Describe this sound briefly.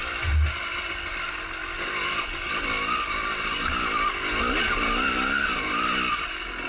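1995 Honda CR250R's single-cylinder two-stroke engine with a full Pro Circuit exhaust, revving up hard and falling back off the throttle about half a dozen times while riding, with wind on the microphone.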